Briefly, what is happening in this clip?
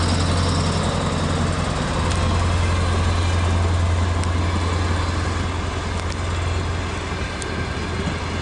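DR1AM diesel multiple unit's engine running with a deep steady drone, together with train and rail noise.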